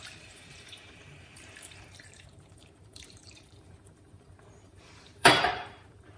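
Water poured from a measuring jug into a pan of lamb curry, with faint splashing and a wooden spoon stirring it in. About five seconds in comes one sudden loud knock that dies away quickly.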